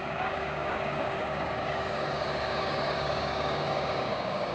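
Solis 90 tractor's diesel engine running steadily under load as it pulls a disc harrow through the soil.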